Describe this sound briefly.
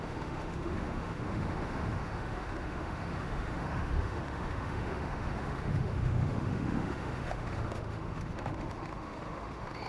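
A vehicle travelling along a road, with steady engine and road noise.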